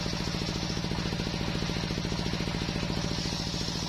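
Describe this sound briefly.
Engine running steadily, belt-driving a table circular saw that rips a teak log lengthwise; a high whine-and-hiss of the blade biting the wood comes in several stretches, easing between passes while the engine keeps running.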